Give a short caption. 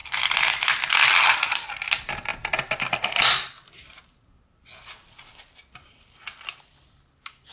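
Thin plastic yogurt pot being flexed and handled while the hard chocolate-coated balls in its corner compartment rattle and click against the plastic as they are tipped out onto the yogurt.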